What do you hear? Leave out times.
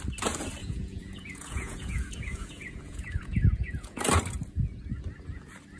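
Rustling and handling noises as items are taken out of an Igloo soft cooler bag.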